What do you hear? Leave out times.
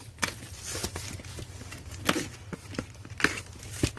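Cardboard shipping carton being handled and slit open with a box cutter: scattered knocks, scrapes, crinkling and the tearing of tape and cardboard flaps.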